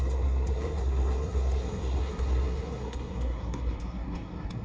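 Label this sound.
diesel locomotive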